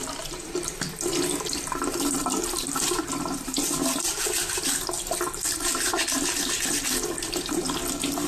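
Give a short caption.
Tap water running into a sink while a rubber walking-stick ferrule is scrubbed under the stream with quick rubbing strokes.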